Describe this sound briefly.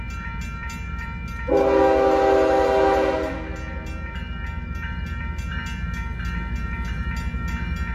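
Multi-chime air horn of an approaching Union Pacific GE C45ACCTE locomotive sounding for a grade crossing.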